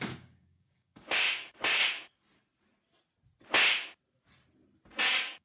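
A round black cushion swung hard and whacking down on someone lying on a couch, about five sudden swishing blows at uneven intervals, each fading within half a second. The last blow has a short high squeal in it.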